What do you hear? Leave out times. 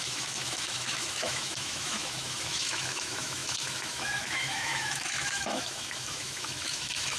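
Vegetable broth boiling in a cooking pan, a steady bubbling hiss with scattered sharp clicks and knocks.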